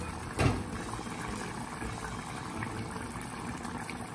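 Crab curry gravy bubbling at a rolling boil in a clay pot: a steady bubbling. A single thump sounds about half a second in.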